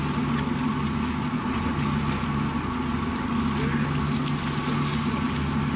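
A boat's engine running steadily, a constant low hum, with a haze of water and wind noise over it.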